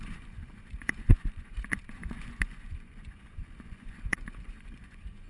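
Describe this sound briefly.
Mountain bike ridden fast down a rough dirt singletrack: irregular sharp clicks and knocks as the bike rattles over bumps, over a steady rush of tyre and riding noise.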